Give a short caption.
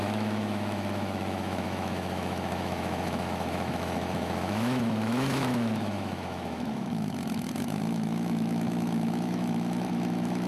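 Rolls-Royce Meteor V12 petrol tank engine starting up and running.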